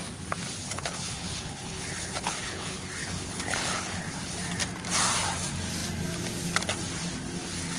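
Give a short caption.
Hands squeezing and crumbling a wet, gritty charcoal mix.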